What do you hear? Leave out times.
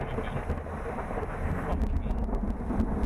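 Loud thunder from a nearby lightning strike.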